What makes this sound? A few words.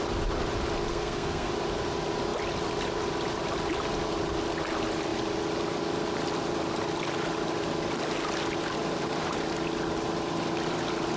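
ship engine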